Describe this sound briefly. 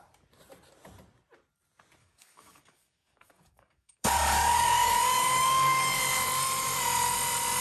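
Power tool spinning out the rear brake caliper bracket bolts.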